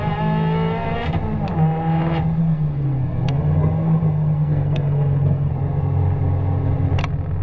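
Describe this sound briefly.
Abarth 500's turbocharged four-cylinder engine, heard from inside the cabin, pulling hard at high revs around a race circuit. Its pitch drops and climbs back several times as the car brakes for corners and accelerates out.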